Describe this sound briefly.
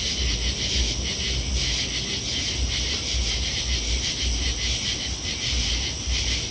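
Steady night chorus of crickets and katydids, a continuous high-pitched buzzing trill, with an uneven low rumble from the phone being handled.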